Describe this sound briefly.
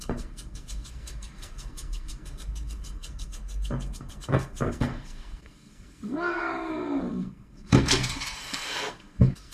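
Small grooming scissors snipping quickly again and again around a Persian cat's face.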